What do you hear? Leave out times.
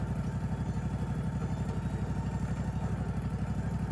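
Wood-Mizer sawmill and edger engines running steadily.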